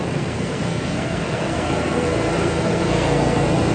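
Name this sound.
vehicle engine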